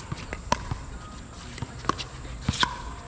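Pickleball paddles striking a hard plastic ball in a rally: sharp, ringing pops about once a second, with fainter pops between.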